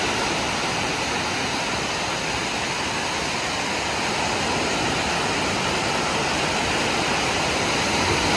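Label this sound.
ocean waves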